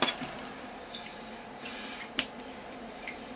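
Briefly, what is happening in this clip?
Kitchen knife trimming blanched pufferfish skin on a wooden cutting board: a few faint, sharp clicks of the blade meeting the board.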